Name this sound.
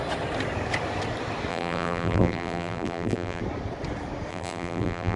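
ambient noise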